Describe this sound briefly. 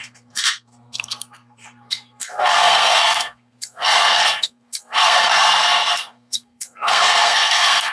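Homemade power hacksaw's washing-machine motor and worm gear reducer running in short test runs, switched on and off.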